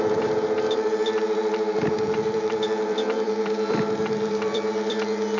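Steady electrical hum from an electrolytic silver-recovery cell running, with a light click about every two seconds.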